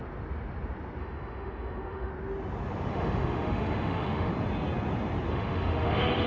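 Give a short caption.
Boeing 777 jet airliner on final approach passing low overhead.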